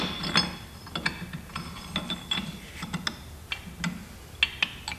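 Irregular light metal clicks and clinks as connecting rods and their rod bolts are fitted onto the crankshaft in the engine's crank carrier.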